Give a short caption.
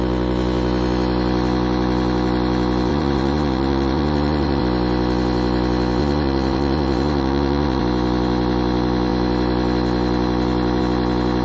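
12 V electric inflatable-boat pump running steadily as it inflates the dinghy.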